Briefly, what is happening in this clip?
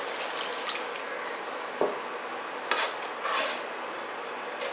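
A steel spoon stirring a thin gravy in a wok, scraping and clinking against the pan now and then.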